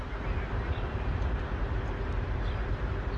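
Steady outdoor rumble of engines and traffic, with a few faint high chirps.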